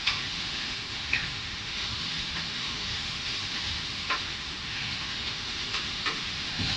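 Sliced chicken and sausage sizzling in a stainless steel frying pan while being stirred with a wooden spatula, with a few short clicks as the spatula knocks against the pan.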